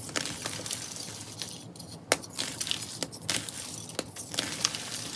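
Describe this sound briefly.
Dyed chalk blocks being crushed and crumbled by hand: a dense run of crisp crunches and crackles as the blocks break apart, with powder rustling between the fingers.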